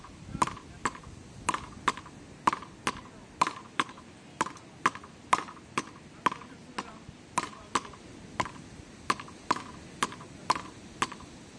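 Wooden palas paddles hitting a small ball back and forth in a fast, unbroken rally: a sharp knock about twice a second, each with a short ring.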